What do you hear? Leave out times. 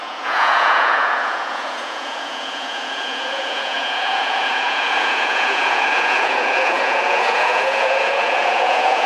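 Tokyo Metro 03 series subway train pulling out of an underground station platform.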